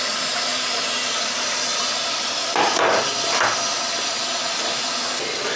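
Water hissing steadily through the supply pipe into a drained electric water heater tank as it refills, not yet full. A couple of sharp knocks sound about three seconds in.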